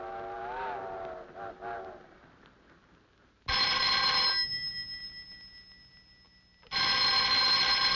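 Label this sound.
telephone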